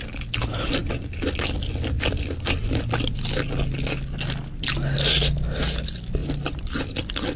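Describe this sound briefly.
Close-miked eating of shrimp curry, fried tempeh and petai beans: steady chewing and crunching mixed with scraping.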